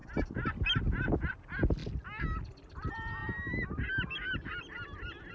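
Geese honking, a quick run of short calls at first and then more spaced, varied honks, with low rumbling underneath.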